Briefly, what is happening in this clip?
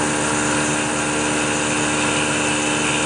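Vertical milling machine running with a small end mill taking a light finishing pass along a groove in a metal part, a steady motor and spindle hum under a higher cutting hiss.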